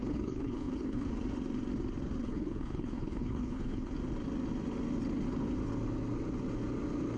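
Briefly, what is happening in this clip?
Zongshen RX3 motorcycle's single-cylinder engine running under way, mixed with wind and road noise on the bike-mounted camera's microphone.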